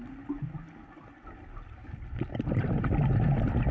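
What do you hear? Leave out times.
A scuba diver's breathing underwater.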